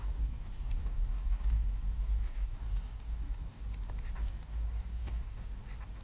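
Stylus tapping and scratching on a tablet as a word is handwritten: light, irregular small clicks over a low steady hum.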